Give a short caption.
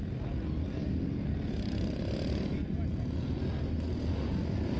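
Racing motorcycle engines running steadily as riders circle a dirt track, mixed with the voices and shouts of spectators.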